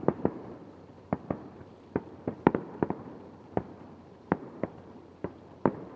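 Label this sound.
fireworks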